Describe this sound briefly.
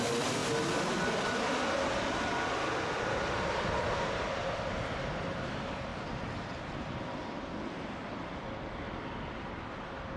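Airbus A320neo airliner passing low overhead on landing approach. Its engine whine glides down in pitch as it goes over.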